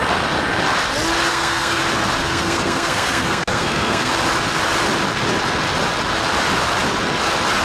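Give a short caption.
Wind rushing over the onboard camera of a Bixler 3 electric RC glider in flight, a steady loud noise.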